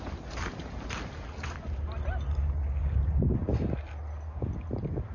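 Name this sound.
footsteps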